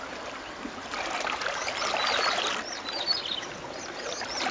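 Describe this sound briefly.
Birds calling.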